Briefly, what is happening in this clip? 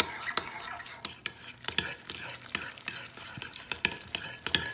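Metal spoon stirring macaroni and cheese in a ceramic bowl.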